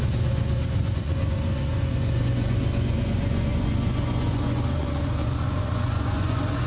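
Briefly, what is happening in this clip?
CSX diesel freight locomotives passing close by under power: a loud, steady heavy engine drone, with a fainter tone that rises slowly in pitch.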